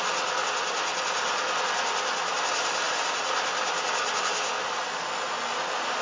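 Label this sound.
belt sander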